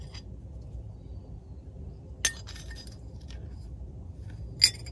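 Light clinks and clicks of a portable espresso machine's metal filter basket and magnetic dosing funnel being handled: a few faint clinks near the start, one about two seconds in, and a sharper click near the end.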